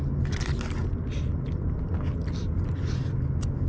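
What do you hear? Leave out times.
A person chewing and biting into grilled frog close to the microphone, irregular short mouth sounds over a steady low hum.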